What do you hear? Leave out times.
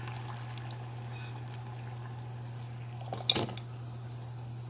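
A pot of water heating on an induction cooktop gives a steady low hum with a faint watery hiss.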